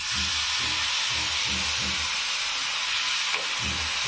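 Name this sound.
sizzling oil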